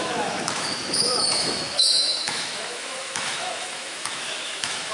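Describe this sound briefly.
Basketball being dribbled on a hard gym court, with repeated sharp bounces, short high sneaker squeaks and crowd and player voices echoing in the hall.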